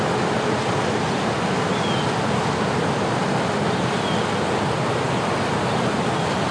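Steady outdoor rushing noise with no distinct event, and a few faint short high chirps now and then.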